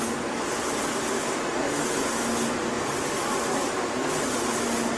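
UV flatbed printer running as it prints on a large plastic sheet, its print-head carriage shuttling back and forth in a steady mechanical whir that repeats a little more than once a second.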